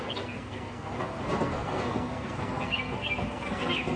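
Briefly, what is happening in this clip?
Large wheel loader's diesel engine running under load.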